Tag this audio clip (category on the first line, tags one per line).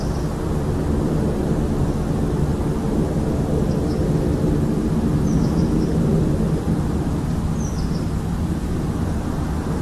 Soundscapes > Nature
alice-holt-forest
data-to-sound
Dendrophone
natural-soundscape
phenological-recording
raspberry-pi
sound-installation
weather-data